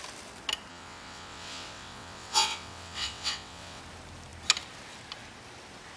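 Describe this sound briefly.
Open-end spanner clinking on the steel union nuts of diesel high-pressure fuel pipes as they are fitted and tightened at the injectors: a few sharp metal clicks.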